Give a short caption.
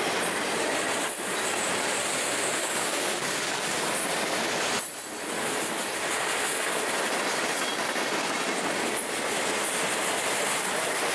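Freight cars of a mixed freight train passing close at speed: steel wheels clicking over the rail joints in a continuous loud, rushing rumble that dips briefly a few times.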